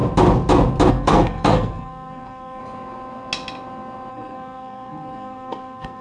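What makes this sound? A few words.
hammer and welder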